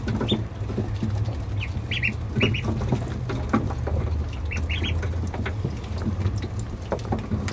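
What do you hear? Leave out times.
Ducklings peeping in short, high calls here and there while they peck at chopped dandelion greens, with many small clicks and rustles from their bills, over a steady low hum.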